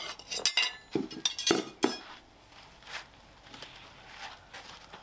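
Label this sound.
hammer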